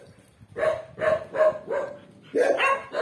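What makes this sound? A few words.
dog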